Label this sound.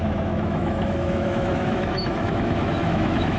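bulldozer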